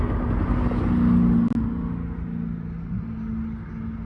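Car driving at highway speed, its engine and tyre noise heard from inside the cabin, a little louder for the first two seconds and then steady.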